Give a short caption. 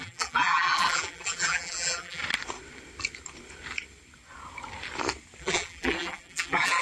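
Close-miked eating sounds: spoonfuls of spicy broth slurped from a wooden spoon and chewy bakso aci (tapioca-starch balls) chewed, with sharp clicks of the spoon against the ceramic bowl.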